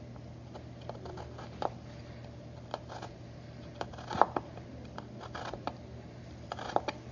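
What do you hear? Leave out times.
Small kitchen knife slicing a garlic clove paper-thin on a plastic cutting board.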